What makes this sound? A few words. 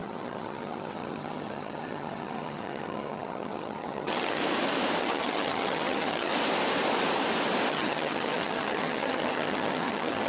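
rushing water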